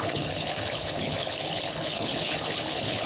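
Wooden spoon stirring a thick chicken and potato stew in a metal pot, with scattered scrapes and clicks of the spoon against the pot and one sharper tap near the end.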